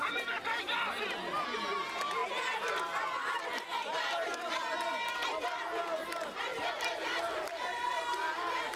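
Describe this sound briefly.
Large crowd of students and adults talking and calling out all at once, many voices overlapping into a loud, continuous din.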